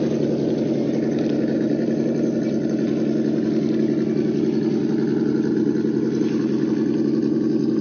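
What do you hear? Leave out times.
Radio-controlled scale crawler driving slowly.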